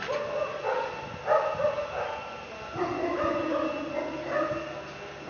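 A dog barking and yelping in a series of short pitched calls, roughly two a second.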